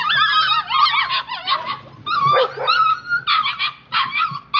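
Several puppies barking and yipping in high-pitched voices, the calls overlapping at first and then coming in short bursts.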